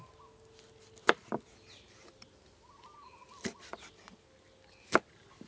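Cleaver blade striking a wooden chopping board while cutting chili and pickled bamboo shoot: three sharp chops well apart, then a couple of lighter cuts near the end. Birds chirp faintly in between.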